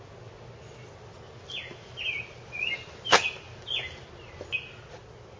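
A bird chirping: a run of about six short, high, falling chirps over about three seconds. One sharp click about midway, the loudest sound.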